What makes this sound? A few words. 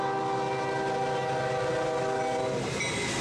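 freight train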